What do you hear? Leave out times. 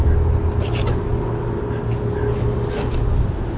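Fillet knife cutting along a black drum's scaly skin: several short scraping strokes over a steady low hum.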